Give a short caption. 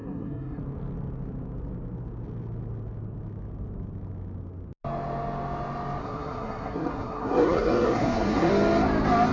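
Tuned car's engine heard from inside the cabin.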